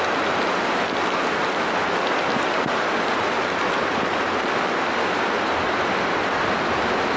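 Steady hiss of rain falling, with scattered close drops ticking and one sharper tick about two and a half seconds in.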